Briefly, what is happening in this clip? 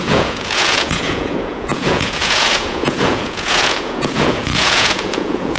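Fireworks display with shot after shot launched and bursting.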